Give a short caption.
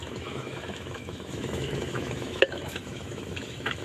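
Ice cubes dropped by hand into a glass jug of pink fizzy drink, knocking against the glass several times.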